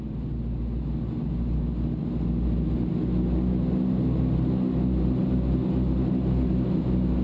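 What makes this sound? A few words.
aircraft engine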